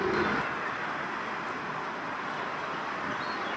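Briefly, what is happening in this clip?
Pigeons cooing a few times over a steady hum of city background noise.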